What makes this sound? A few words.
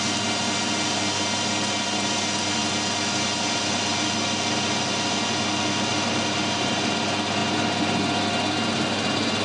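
metal lathe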